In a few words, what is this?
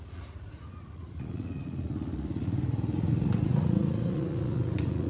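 vehicle engine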